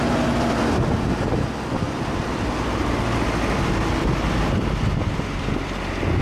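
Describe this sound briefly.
Morbark Tornado 13 wood chipper's engine running steadily.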